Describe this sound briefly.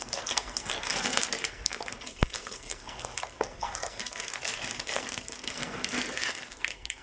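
Black beans tipped from a plastic bag into a glass bowl of water for soaking: uneven splashing and trickling of water with the plastic bag crinkling.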